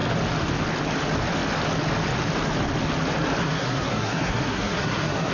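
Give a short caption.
Small river's water running steadily, a continuous rushing with a low, steady hum beneath it.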